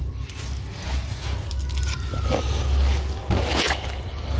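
Machete blade working in a lengthwise split down a soft young papaya trunk, with a smaller sharp knock about two and a half seconds in and one loud, sharp hit a little past three and a half seconds in.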